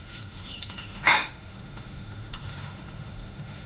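A steel spatula clanks once, sharply, against a stainless-steel perforated strainer as a fried cutlet is set down on it, with a few lighter metal taps. A faint steady sizzle of frying oil runs underneath.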